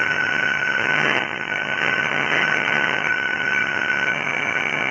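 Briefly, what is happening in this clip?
Shortwave receiver audio of the Bangkok HSW64 weather-fax (radiofax) broadcast on 7395 kHz: steady band hiss under a fax tone. The tone holds at a lower pitch.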